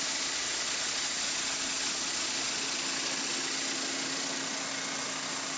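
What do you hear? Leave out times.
Centrifugal finishing machine running.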